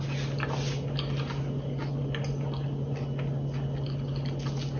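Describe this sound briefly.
Chewing of a mouthful of lettuce salad, soft and crunchy, with a few short sharp clicks scattered through it. A steady low hum runs underneath.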